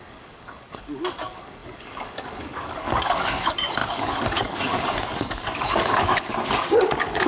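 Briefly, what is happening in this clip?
A team of draft horses hauling a log on a wheeled logging arch uphill.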